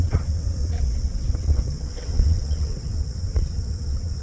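Steady high-pitched buzz of an insect chorus, over a low uneven rumble, with a few faint ticks as a hooked tilapia is handled.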